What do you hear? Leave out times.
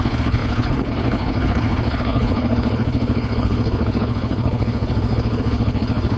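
A 2008 Yamaha Raptor 700 ATV's single-cylinder four-stroke engine idling steadily.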